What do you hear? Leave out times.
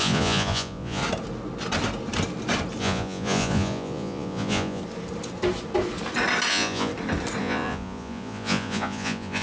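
Kitchen handling sounds around a pop-up toaster and a plate of bagels.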